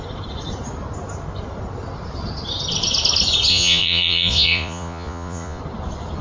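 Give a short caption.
Birds singing.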